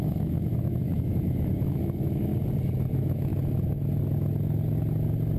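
Cruiser motorcycle engine running steadily at cruising speed, heard from on the bike itself, a constant low drone that holds one pitch.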